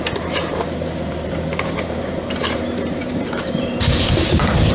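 Electric blower fan on a live-steam model locomotive humming steadily to draw the freshly lit charcoal fire, with small metallic clinks at the firebox. About four seconds in the hum stops and a louder, rougher noise takes over.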